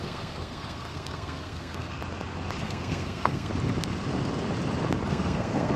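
Wind rushing over the microphone of a moving vehicle, over a steady low rumble from the vehicle, growing louder toward the end.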